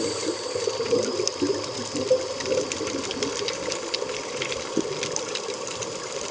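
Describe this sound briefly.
A scuba diver breathing through a regulator, heard underwater over a steady low water hiss with faint scattered clicks.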